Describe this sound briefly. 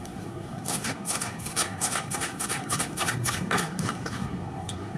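Kitchen knife chopping fresh coriander leaves on a wooden cutting board.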